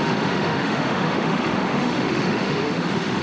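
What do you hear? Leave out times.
Freight train of covered hopper cars rolling past, a steady rumble of steel wheels on rail.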